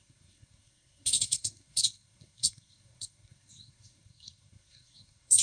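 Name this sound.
clicks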